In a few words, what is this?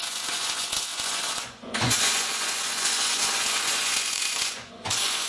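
welder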